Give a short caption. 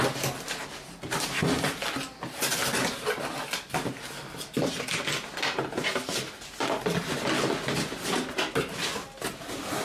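Cardboard shipping box being opened by hand: flaps folded back and the shoebox and papers inside handled and lifted out, a run of rustles, scrapes and knocks.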